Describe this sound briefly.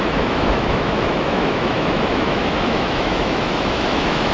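Steady, even rushing outdoor noise with no rise and fall of breaking waves and no distinct events.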